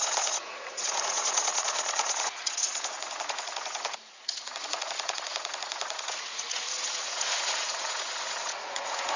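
Steel blade of a large gyuto kitchen knife scraping back and forth on wet whetstones, first a #400 stone and then a #1000 stone, in quick rhythmic strokes. The sound drops out briefly a few times, about half a second in and again around four seconds in.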